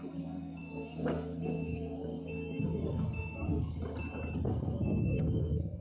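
John Deere excavator's diesel engine running, with a reversing alarm beeping six times at an even pace, a little under a second apart. The engine grows louder and rougher about halfway in, as if working under load.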